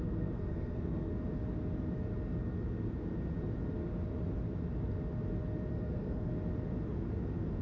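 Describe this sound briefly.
Cabin noise of an Airbus A220 in flight shortly after takeoff: a steady, even roar from its Pratt & Whitney geared turbofan engines and the airflow, with a thin steady whine running through it.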